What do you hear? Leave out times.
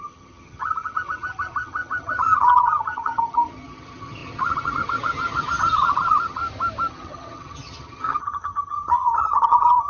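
Zebra dove (local perkutut) singing phrase after phrase: a quick stuttering run of higher notes that drops into a few lower coos.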